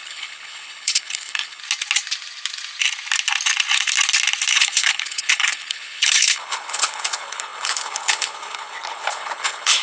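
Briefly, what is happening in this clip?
Scattered, irregular clicks and rattles of small metal hydraulic hose fittings and tools being handled while the connections are made up.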